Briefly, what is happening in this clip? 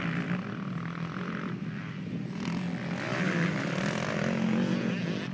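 Several motocross dirt bikes running on a track, their engines revving up and dropping back as riders accelerate, shift and roll off over the jumps. The engine notes overlap, with a few sudden louder moments through the stretch.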